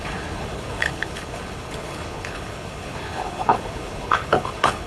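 Eggshells being cracked on the edge of a bowl: a couple of sharp taps about half a second in, then a quicker run of cracks and taps near the end, over a steady low hiss.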